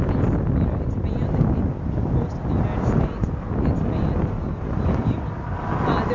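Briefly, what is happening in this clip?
A woman speaking into a reporter's microphone, with wind buffeting the microphone throughout.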